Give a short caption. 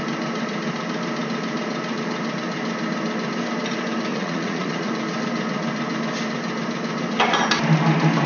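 A 100-year-old metal shaper running as it cuts steel, with a steady mechanical hum from its drive and now and then a sharp click.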